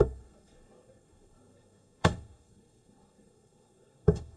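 Three darts thudding one after another into a Winmau Blade 4 bristle dartboard, each a single sharp knock, about two seconds apart.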